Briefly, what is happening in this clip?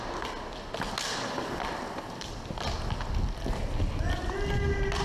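Roller hockey play heard up close: a steady rumble of inline skate wheels rolling on the rink floor, broken by many sharp clacks of sticks and puck and thuds against the boards.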